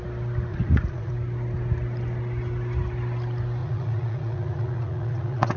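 Steady low electrical hum, as from the transformers and power lines of a substation, holding one even pitch with a fainter higher tone above it. There is a soft thump about a second in and a few faint clicks near the end.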